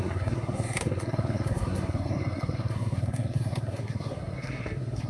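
A small engine running steadily nearby, a low even pulsing drone. A few short high chirps come in near the end.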